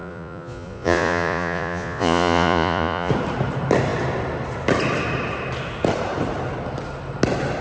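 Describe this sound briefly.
Pickleball rally: paddles hitting the hard plastic ball back and forth, a string of sharp pops each ringing out in the echo of the big indoor hall. After one early hit.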